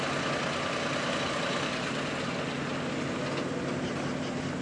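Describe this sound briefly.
Semi truck's diesel engine running steadily.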